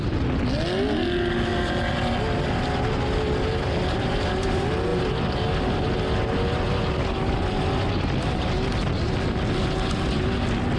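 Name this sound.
motor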